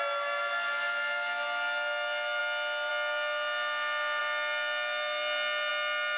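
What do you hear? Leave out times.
Federal Signal 3T22B single-phase three-tone storm siren winding up.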